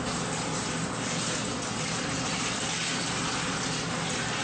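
Water poured steadily from a pitcher into a 5-gallon Toddy cold-brew bucket, splashing over the filter bag of coffee grounds.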